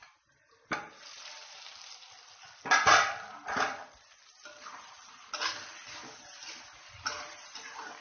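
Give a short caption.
Chicken pieces frying in oil in a kadai.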